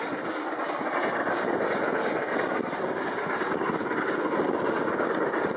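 Scots Guardsman, an LMS Royal Scot class three-cylinder 4-6-0 steam locomotive, working hard as it hauls a passenger train past, its exhaust beats running together into a steady rush of sound.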